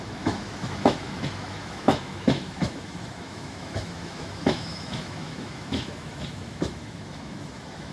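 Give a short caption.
InterCity 125 High Speed Train running into the station.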